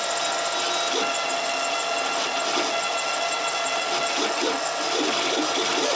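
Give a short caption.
FDM 3D printer running, its stepper motors whining steadily as the print head moves.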